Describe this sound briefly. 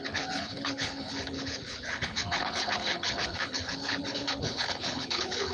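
A plastic blade scratching and rubbing across a loudspeaker's cone in quick, irregular strokes.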